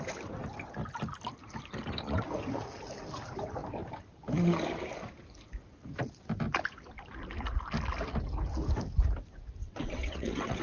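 Canoe paddling in calm lake water: swells of splashing and trickling every couple of seconds as the paddle dips and water runs off it. The paddling stops near the end.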